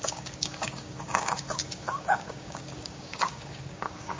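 A Chihuahua eating chicken: quiet, irregular chewing and crunching with short sharp clicks.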